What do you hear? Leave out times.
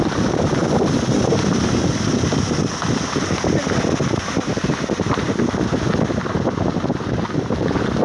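Wind buffeting a phone's microphone from a moving vehicle: a loud, gusting rush that rises and falls without a break.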